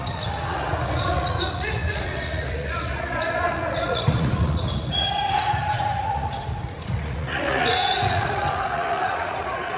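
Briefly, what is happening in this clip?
Volleyball being played in a gymnasium: players' voices and calls carry through the hall, along with thuds of the ball being struck and bouncing on the wooden floor.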